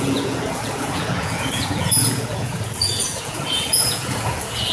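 Baby chicks peeping: scattered short high chirps, with a cluster of quick falling peeps about four and a half seconds in, over a steady low background rumble.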